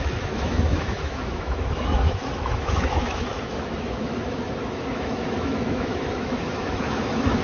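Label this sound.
ocean waves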